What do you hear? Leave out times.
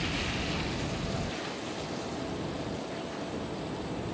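Jet engine noise from a twin-engine widebody airliner, a steady rushing sound: first the jet climbing away on a go-around after a missed approach.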